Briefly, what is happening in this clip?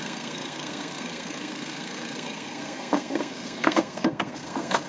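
Steady cockpit noise of a taxiing Boeing 737-800: its jet engines at idle under a constant rushing hiss, with thin high steady whines.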